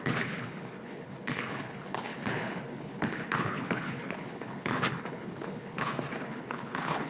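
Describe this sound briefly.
A basketball being dribbled on an indoor court: sharp bounces, some in quick runs and some on their own, each echoing in a large hall.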